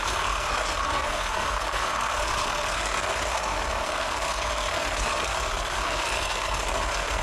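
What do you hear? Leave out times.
Electric long-reach pole hedge trimmer running steadily as it cuts through a hedge.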